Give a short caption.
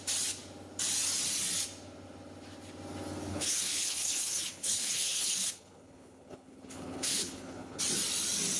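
Air-line underbody spray gun (schutz gun) spraying stone guard coating from a screw-on can, in short hissing bursts, several in quick succession.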